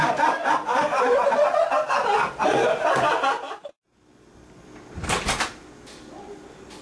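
A group of teenage boys laughing hard together. The laughter cuts off suddenly about three and a half seconds in, and a couple of seconds later a door clunks open.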